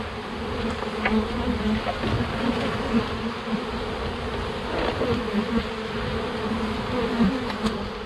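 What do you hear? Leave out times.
Many honeybees flying around a hive opened for inspection, a dense steady buzz.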